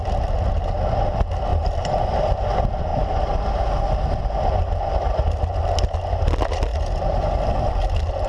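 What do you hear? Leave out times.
Steady wind and road rumble on a road bike's handlebar-mounted camera while riding along a street, with a few brief knocks from bumps.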